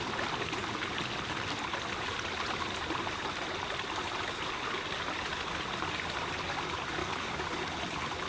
Soundscapes > Nature
River/Creek Water Ambience
Sorry for the handling noises at the start and end of the clip! This clip was recorded with a Zoom H1N microphone. There are a few different bird calls through the clip, but of course the focus is the creek. This is specifically the sound of a tiny little waterfall, but hopefully it has many diverse water-based uses.
Creek, Bubbling, Birds, Water, Stream, Brook, River